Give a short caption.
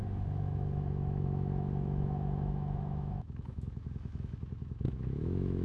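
BMW R nineT's boxer twin engine under way, heard from the rider's seat.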